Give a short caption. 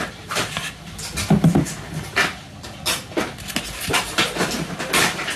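Hard plastic parts of a toy doctor table set being handled and fitted together: a run of irregular clicks, taps and knocks of plastic on plastic.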